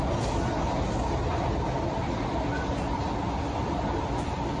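Kawasaki & CRRC Sifang C151C metro train running between stations, heard inside the passenger car: a steady running noise of wheels on rails and car body.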